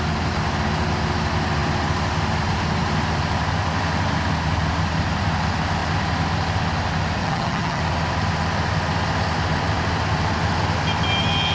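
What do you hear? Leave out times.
Heavy diesel engines of a backhoe loader and a crane truck running in a steady deep drone.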